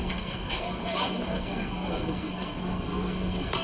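A pitched ball smacks once into the catcher's mitt near the end, a single sharp pop. Under it are faint, distant voices from players and spectators and a low steady hum.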